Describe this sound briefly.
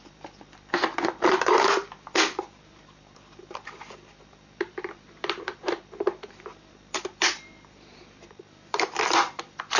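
Tanio Koba VP70 airsoft pistol with its shoulder stock fitted: handling clicks.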